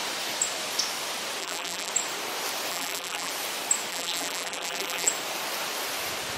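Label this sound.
robin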